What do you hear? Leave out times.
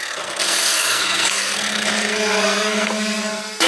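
Electric palm sander running on a wooden tabletop: a steady motor hum under a gritty rasp of the pad on the wood.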